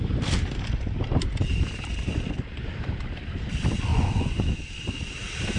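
Mountain bike ridden over a wet, rough dirt trail: tyre rumble, rattles and knocks from the bike over bumps, and wind buffeting the microphone. A steady high buzz comes in briefly about one and a half seconds in, and again from about three and a half seconds in, lasting to the end.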